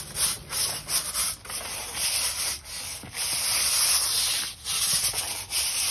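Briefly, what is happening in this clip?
Stiff bristles of a push broom scrubbing wet brick paving in repeated back-and-forth strokes, working lemon juice into the brick to lift mortar haze.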